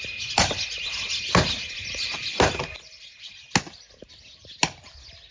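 Firewood being chopped: sharp chopping strokes about once a second, three loud ones and then two fainter ones. A steady high hiss runs under the first half and cuts off about halfway through.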